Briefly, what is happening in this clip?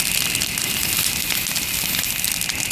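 Brush bonfire of dry branches burning: a dense, irregular stream of sharp pops and crackles over a steady hiss.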